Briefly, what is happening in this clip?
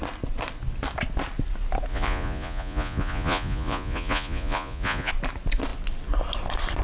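Close-miked eating sounds.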